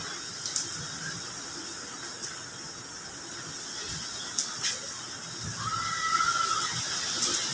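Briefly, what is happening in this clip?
Rain falling on a paved courtyard.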